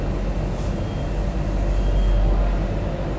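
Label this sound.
chalk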